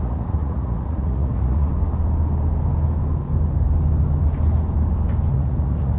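Steady low rumble and hum of urban background noise, with a few faint ticks about two-thirds of the way in.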